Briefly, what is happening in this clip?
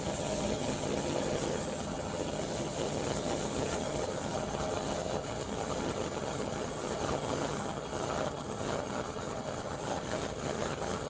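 Two full-throttle runs from a standstill, heard from inside the cabin.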